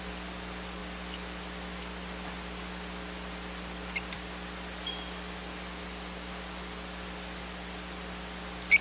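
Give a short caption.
Steady hiss with a low electrical hum, broken by scattered small clicks of a screwdriver tip against a laptop circuit board and its connector clips.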